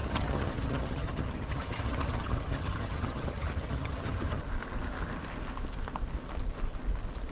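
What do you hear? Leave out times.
Wind buffeting the microphone of a handheld camera on a moving bicycle, a heavy rumbling rush, with the crunch and rattle of tyres rolling over a gravel trail.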